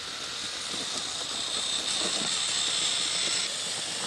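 Electric drive motors of an Axial XR10 motor-on-axle rock crawler, two motors fed by a dual ESC, giving a high whine under throttle that stops abruptly about three and a half seconds in. A few light knocks come from the tyres on the wooden ramp slats.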